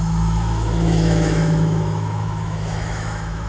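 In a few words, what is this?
vehicle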